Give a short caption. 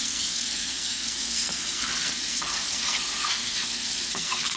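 Grits being stirred in a stainless steel pot on the stove, the utensil scraping now and then against the pot, over a steady hiss.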